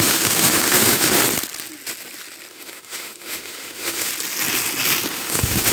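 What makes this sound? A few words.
rustling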